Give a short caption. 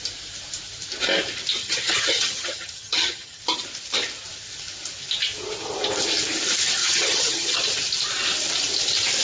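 Stir-frying in a wok: oil sizzling with minced garlic and later carrots and green beans, while a spatula scrapes and knocks against the wok.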